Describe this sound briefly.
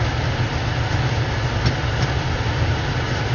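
Pot of konnyaku reducing in a bubbling sauce over a gas burner: a steady low rumble of flame and simmering.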